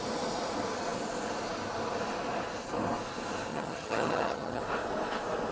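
Gas torch flame hissing steadily as it plays on a thick cast-steel motorcycle frame lug, heating it toward cherry red before bending.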